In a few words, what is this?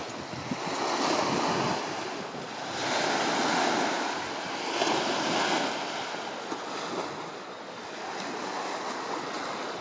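ocean waves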